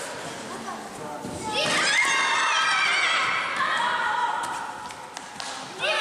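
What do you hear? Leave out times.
High-pitched shouting voices echoing in a sports hall during a children's karate bout.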